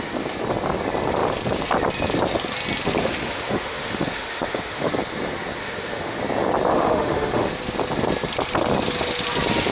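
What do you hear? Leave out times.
Flying-swing ride in motion, heard from the seat.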